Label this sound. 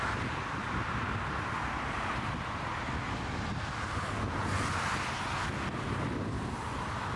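jet engine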